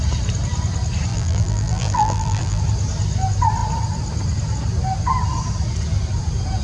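An animal call, a short note repeated four times about every second and a half, over steady high insect trilling and a low background rumble.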